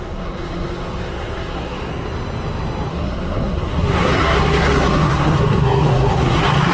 中山東路一段223巷129弄, Zhongli Dist. - The train runs through
in the Railroad Crossing, Traffic sound, The train runs through
Zoom H2n MS+XY
Zhongli District, Taoyuan City, Taiwan, 20 August 2017